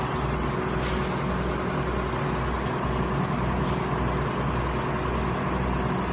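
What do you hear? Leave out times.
Diesel engine of a rotary piling rig running steadily, with a regular low throb.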